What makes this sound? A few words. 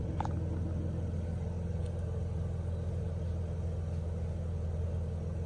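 cat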